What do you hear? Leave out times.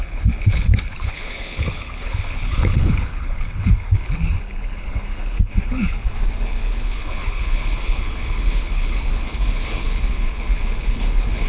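Flyboard water jets rushing as the rider lifts off and hovers above the sea. Under the rush runs a steady drone, with wind on the microphone.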